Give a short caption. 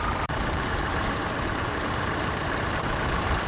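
Vintage Massey Ferguson tractor engine running steadily while pulling a plough.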